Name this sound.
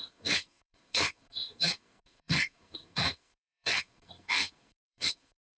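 breathing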